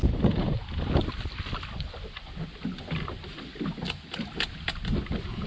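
Wind buffeting the microphone, a loud irregular low rumble, with water slapping against the boat's hull in a few short knocks.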